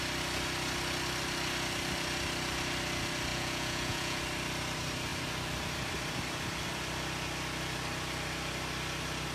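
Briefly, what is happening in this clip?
Typhoon wind and heavy rain: an even, steady rush of rain and gusting wind, with a steady low hum underneath.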